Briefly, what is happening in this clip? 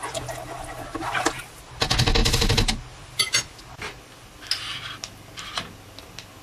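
A plastic spoon scrapes and clicks against a metal pot while stirring a thick sauce, over a low steady hum.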